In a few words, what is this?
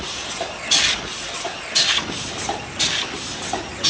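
paper cup machine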